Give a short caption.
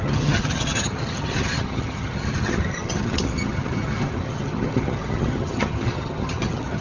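Passenger train cars rolling past over a steel girder bridge, wheels rumbling and clattering on the rails.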